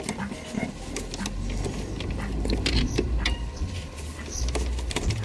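Scattered small clicks and scrapes of a car key and a thin release wire being worked in a VW Golf Mk5's ignition lock cylinder, over a low rumble that starts about a second in.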